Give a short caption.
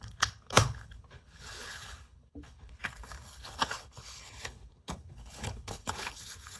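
Paper being handled and torn by hand, with rustling and crinkling.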